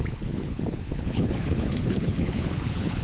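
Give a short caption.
Wind buffeting the microphone over sloshing water, a steady rumble with a few faint clicks.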